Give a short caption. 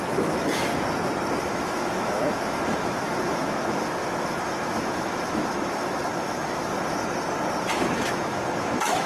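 R62A subway train rolling slowly over yard track, a steady rumble of wheels on rail.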